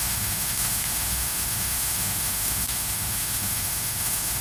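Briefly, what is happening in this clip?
Asparagus, mushrooms and garlic sizzling in oil in a nonstick frying pan, stirred with a wooden spatula that gives occasional light clicks and scrapes against the pan.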